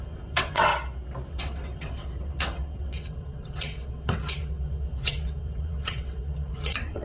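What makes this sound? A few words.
kitchen scissors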